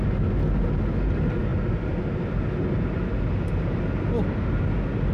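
Steady road noise inside a moving car cruising on a concrete highway: tyre roar and engine hum, heaviest in the low end.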